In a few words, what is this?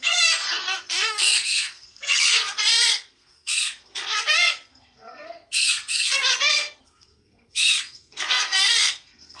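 parrot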